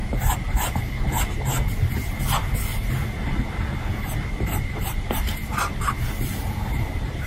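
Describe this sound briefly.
Apple Pencil tip tapping and stroking across an iPad's glass screen: irregular light taps and short scratchy strokes over a faint steady hum.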